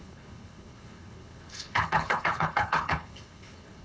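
Knuckles knocking on an apartment door: a quick run of about ten raps lasting just over a second, starting about halfway through.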